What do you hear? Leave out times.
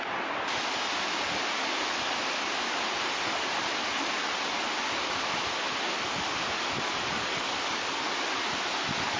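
Steady rush of fast, muddy creek water sheeting over a bedrock streambed.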